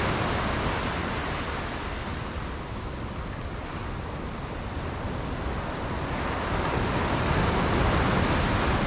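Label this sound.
ocean waves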